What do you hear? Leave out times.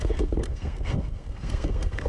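Norco Range mountain bike ridden fast down a dirt singletrack, heard from an action camera on the bike or rider: wind rumbling on the microphone, tyres on loose dirt, and a constant rattle and knocking of chain and frame over roots and bumps.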